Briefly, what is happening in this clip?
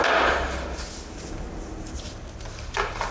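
A few short thuds and rustles as a shoulder bag is set down on a wooden desk.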